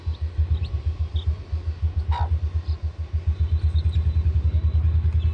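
An engine running nearby with a fast, regular low thumping, the loudest sound, with faint short high peeps from chicks scattered over it.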